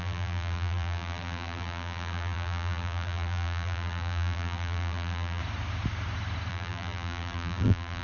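Steady rush of water spilling over a circular concrete weir into a pond, under a fluttering low rumble of wind on the microphone, with two low thumps near the end.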